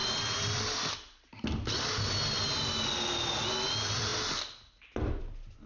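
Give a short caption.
Cordless drill with the Kreg stepped pocket-hole bit boring two angled pocket holes into a 2x4 through the Kreg Jig K4.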